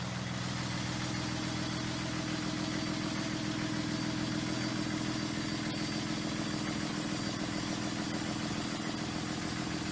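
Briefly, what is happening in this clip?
Cummins diesel engine of a 2009 Freightliner Business Class M2 dump truck idling steadily.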